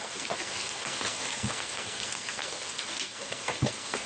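Hailstorm: hailstones and rain pelting wooden deck boards and shrub leaves. A steady dense hiss is dotted with many sharp clicks of stones striking.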